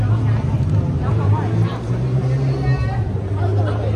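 Crowd chatter: many voices talking at once around the microphone, none in the foreground, over a steady low rumble.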